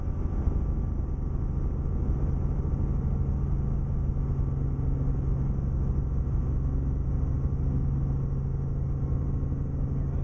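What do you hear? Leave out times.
Helicopter engine and rotor running steadily, heard from inside the cockpit.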